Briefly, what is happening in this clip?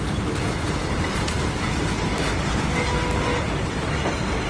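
Railway carriages rolling past close by: a steady wheel-on-rail rumble with a few sharp clicks from the wheels over rail joints.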